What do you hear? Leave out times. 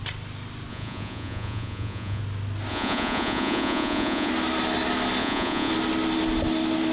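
A machine running: a low steady hum.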